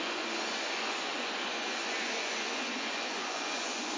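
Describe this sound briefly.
JR Kyushu N700-series eight-car Shinkansen train rolling slowly into the platform as it arrives: a steady hiss of running and wheel noise, with a thin high whine held throughout.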